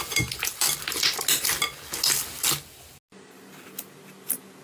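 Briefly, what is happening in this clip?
Hands pressing and kneading floam slime, foam beads packed in sticky slime: dense crackling and crunching of the beads with squishy stretches.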